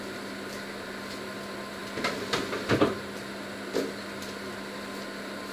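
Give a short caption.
Kitchen handling noises over a steady low hum: scattered knocks and clatter of pots and utensils.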